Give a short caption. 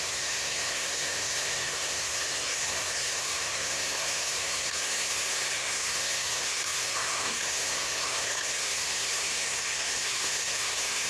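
Pork pieces sizzling steadily in their rendered fat in an aluminium pot, with a few sharp clicks now and then.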